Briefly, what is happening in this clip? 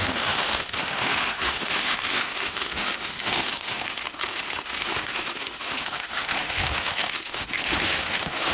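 Crumpled brown kraft packing paper crinkling and rustling as it is pulled out of a cardboard shipping box by hand, with a couple of short lulls.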